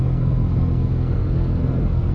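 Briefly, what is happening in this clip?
Motorcycle engine running at a steady cruise, heard from on board as an even low drone with wind and road noise over it.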